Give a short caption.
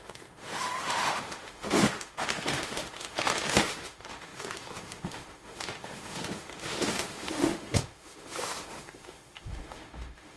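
Thin nylon garment bag crinkling and rustling as it is handled and opened around a suit, in irregular rushes.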